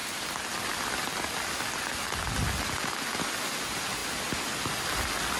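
Rain falling on an umbrella held overhead: a steady hiss with many separate drops ticking on the canopy.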